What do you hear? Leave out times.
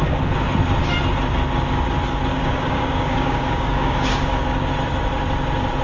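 A 1989 Gillig Phantom transit bus's Detroit Diesel Series 50 diesel engine under way.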